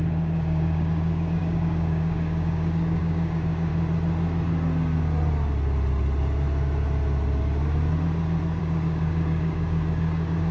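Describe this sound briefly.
Caterpillar 953 track loader's diesel engine running steadily while it pushes stumps and debris.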